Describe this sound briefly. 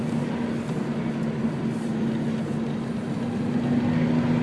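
Toyota 4Runner heard from inside the cab while driving slowly along a dirt trail.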